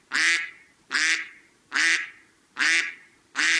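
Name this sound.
duck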